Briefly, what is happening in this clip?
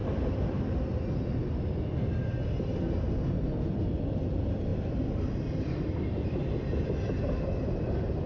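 Train of autorack freight cars rolling past at speed: a steady rumble of wheels on rail.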